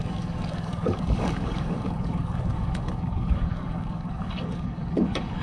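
Small boat's outboard motor running steadily at trolling speed, a low even hum. Two short sharp sounds near the end.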